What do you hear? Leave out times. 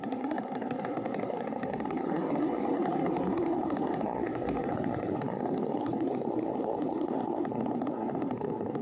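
Big-bore Husqvarna chainsaw with a ram's-horn muffler, cold-started on the choke.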